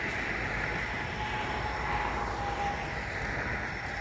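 Steady hum of road traffic, with a faint, even whine running through it.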